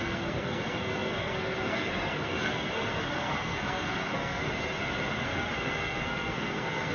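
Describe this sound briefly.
Steady low city rumble with several steady high-pitched tones held throughout, of the kind PANN takes for trains.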